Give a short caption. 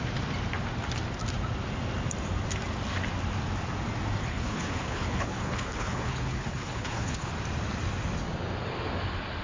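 Road traffic: cars passing, steady and fairly loud.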